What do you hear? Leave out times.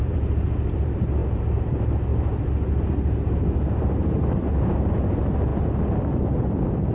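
Raptor driving a dirt trail: a steady low rumble of engine and tyres, with wind buffeting the microphone.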